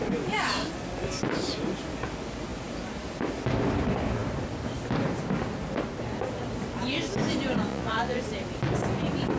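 Fireworks display: aerial shells bursting in a dozen or so sharp, irregularly spaced bangs, some in quick pairs.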